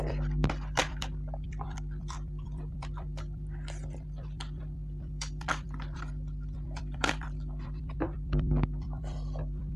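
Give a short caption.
Chewing and crunching of crisp papad wafers, a string of short, sharp crackles scattered irregularly, over a steady low hum.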